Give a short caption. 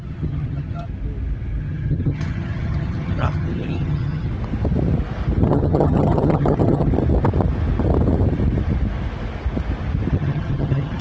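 Road and engine noise heard from inside a moving car.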